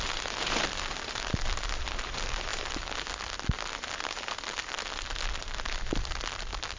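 Tent fabric rustling and crackling as it is handled and adjusted during pitching, with many small clicks and one sharp knock about three and a half seconds in.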